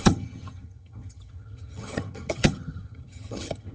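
Pokémon trading cards being handled and slid one at a time off a stack, with a few sharp snaps and light rustling as each card moves.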